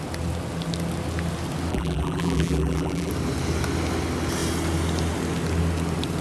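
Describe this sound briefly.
Heavy rain falling on a wet road, a steady hiss with drops pattering. During the first part a vehicle engine's low hum runs underneath and fades out; after a break the rain alone carries on slightly quieter, with one sharp click late on.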